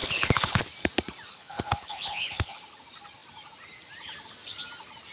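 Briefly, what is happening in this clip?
Small birds chirping and calling in quick, short, high notes, over a steady high-pitched hum.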